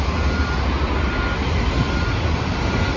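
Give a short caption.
Single-deck diesel buses manoeuvring slowly, their engines a steady low rumble.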